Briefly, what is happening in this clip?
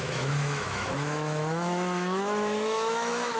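Classic Ford Escort rally car's engine at hard throttle.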